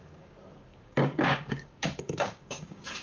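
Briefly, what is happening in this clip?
Old double-sided adhesive tape and leftover glass being scraped off the frame rim of an iPad 2 with a hand tool.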